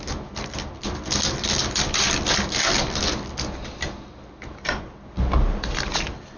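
Trading cards being flipped through and handled: a quick run of light clicks and slides, loudest about one and a half to two and a half seconds in, then a few softer ones and a dull bump about five and a half seconds in.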